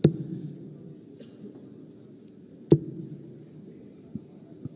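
Two steel-tip darts hitting a bristle dartboard, about two and a half seconds apart, each a sharp click. A low crowd hum runs underneath.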